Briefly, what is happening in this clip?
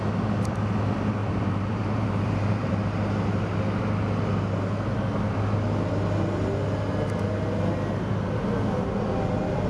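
Fuchs MHL340 wheeled material handler's engine running steadily, with the machine's hydraulics working the boom and elevating cab.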